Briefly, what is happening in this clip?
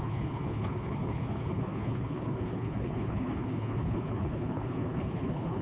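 Wirtgen cold milling machine at work, its diesel engine and cutter drum grinding up a concrete deck in a loud, steady din.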